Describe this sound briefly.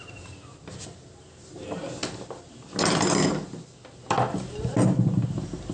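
Hard metal tools and parts clinking and knocking as they are handled.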